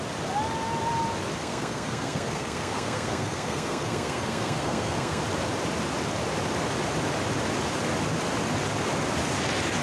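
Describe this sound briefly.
Steady rush of a stream running over rocks, growing slowly louder.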